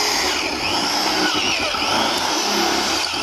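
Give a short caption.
Electric hand drill boring through the lock of a motorcycle's locking fuel cap, its bit grinding into the metal, done because the key was lost.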